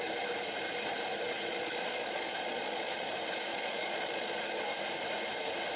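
CNC machining centre cutting a metal part: a steady, even hiss of cutting and coolant spray with several faint steady tones from the running machine.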